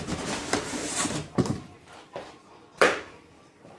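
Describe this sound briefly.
Corrugated cardboard packing inserts and box flaps being handled: irregular rubbing and scraping with several knocks.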